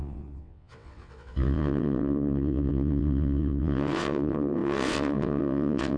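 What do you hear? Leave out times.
Ford Mustang GT's 5.0-litre V8 through a Borla ATAK stainless cat-back exhaust, loud and raspy. It revs repeatedly, with the pitch sweeping up and down and a few sharp cracks.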